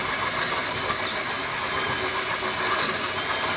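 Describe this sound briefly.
Cordless drill running steadily under load, driving a Bosch multi-blade hole saw through a wooden board. Its high motor whine holds on without a break and drops a little in pitch as the saw cuts.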